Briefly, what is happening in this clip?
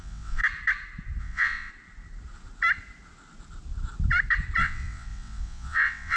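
Turkey yelping: short, sharp yelps in twos and threes.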